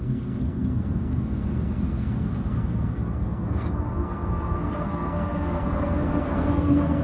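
Maruti Suzuki Swift VDi's diesel engine running as the hatchback drives slowly through a muddy, rutted track, growing a little louder as it approaches.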